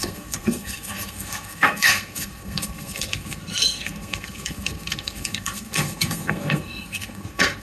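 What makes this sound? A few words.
lathe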